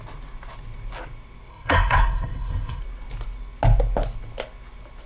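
Hands handling a small trading-card box and a hard plastic card holder, giving a few sharp clacks and knocks. The loudest pair comes about two seconds in, and another cluster of three comes near four seconds.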